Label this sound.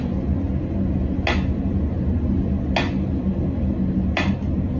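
metronome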